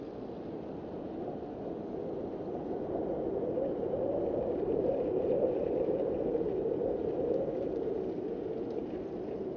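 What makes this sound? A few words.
snowmobile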